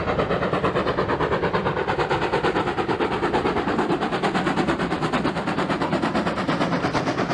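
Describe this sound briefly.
GWR 4100 class Large Prairie 2-6-2 tank engine 4144 working hard with a train of coaches, its chimney exhaust beating in a rapid, even rhythm as it approaches.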